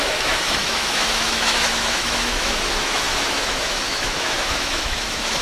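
Steady rush of surf and churning spray as a small outboard-powered center-console boat runs through choppy inlet waves, with a faint motor hum underneath.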